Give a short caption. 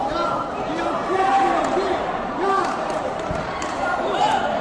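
Echoing sports hall ambience: many voices calling and talking across the hall.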